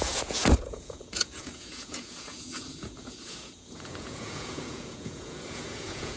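Handling noise: one sharp knock under a second in, then a few light clicks and a faint, steady rustle.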